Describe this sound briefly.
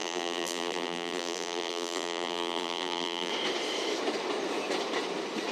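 A JR West 227 series electric multiple unit rolling past at close range, its wheels clattering over rail joints and points.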